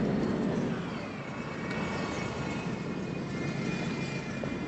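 Steady engine drone with a faint high whine that slowly bends in pitch.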